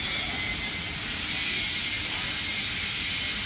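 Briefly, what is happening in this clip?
LM3015G laser cutting machine cutting sheet metal: a steady hiss from the cutting head, with a thin high tone under it.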